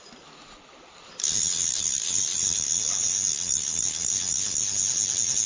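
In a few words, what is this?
fly reel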